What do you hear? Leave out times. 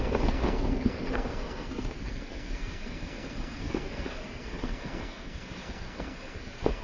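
Mountain bike rolling down a dirt forest singletrack: a steady rumble of knobby tyres on dirt and leaves, with the bike rattling and scattered clicks and knocks over roots and rocks.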